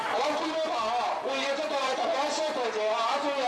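Loud men's voices talking and calling out over a crowd, several overlapping.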